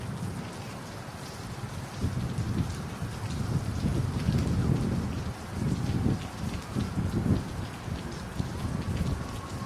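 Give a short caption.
Steady rain falling on surfaces during a thunderstorm.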